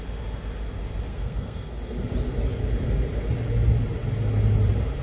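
Low engine rumble with a steady deep hum that swells in the middle and eases near the end.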